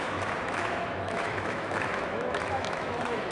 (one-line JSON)
{"title": "Cergy, France - Audience before a show [cergy]", "date": "2014-09-12 15:56:00", "description": "Amphithéâtre.Festival \"Cergy Soit!\" 2014 .avant un spectacle, le public\ns'impatiente .\nAmphitheater.During Festival \"Cergy Soit!\" 2014.Audience Before a show.", "latitude": "49.04", "longitude": "2.08", "altitude": "49", "timezone": "Europe/Paris"}